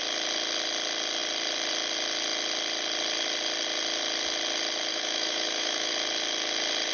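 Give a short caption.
Rhombic-drive Stirling cryocooler running, its built-in electric motor driving the piston and displacer: a steady mechanical hum made of several steady tones, with no change in speed. The cooler is running normally, pumping heat out of its cold end.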